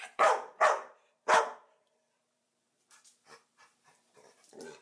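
Pit bull barking: three loud barks in quick succession in the first second and a half, then several softer, shorter barks near the end.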